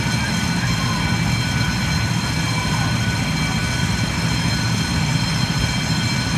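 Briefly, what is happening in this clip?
Go-karts running on the track: a steady low engine drone.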